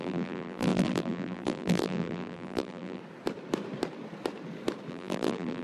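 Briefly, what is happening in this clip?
Aerial fireworks display.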